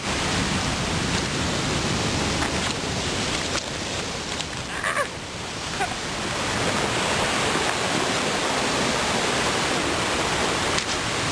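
Pacific surf breaking and washing up over a cobble beach: a steady, loud rush of water with a few faint clicks.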